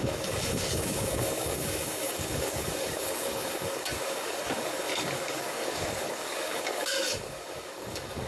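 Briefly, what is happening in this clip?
Metal spatula knocking and clinking on a grill grate as salmon steaks are set down: a few light ticks.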